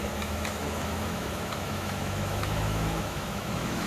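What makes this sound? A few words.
keyboard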